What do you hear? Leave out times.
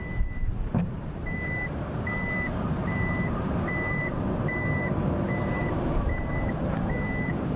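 Vehicle reversing alarm beeping.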